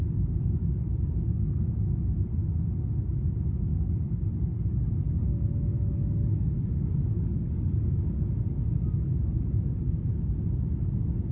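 Jet airliner cabin noise during the initial climb after takeoff: the engines and rushing air make a steady, deep rumble.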